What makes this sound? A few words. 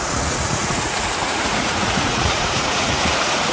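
fountain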